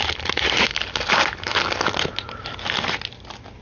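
Foil wrapper of a trading-card pack crinkling and tearing as it is pulled open by hand, in dense crackles that die down near the end.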